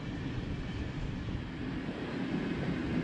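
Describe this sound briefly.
Freight train of covered hopper wagons rolling past, a steady rumble of wheels on the rails.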